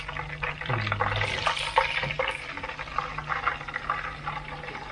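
Chicken drumsticks deep-frying in hot oil: a steady sizzle full of small crackling pops.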